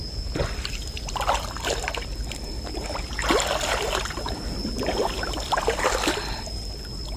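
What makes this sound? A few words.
water splashing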